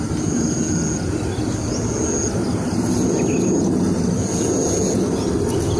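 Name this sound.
wind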